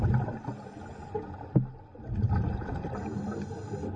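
Muffled underwater water noise with gurgling surges, one at the start and another just past halfway, and a single sharp knock just before the middle.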